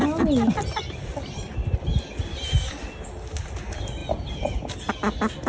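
Chickens clucking softly now and then, with a short pitched call near the start and a few quick clucks near the end.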